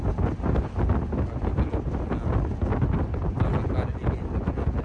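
Inside a moving bus: steady low rumble of engine and road, with wind buffeting the microphone.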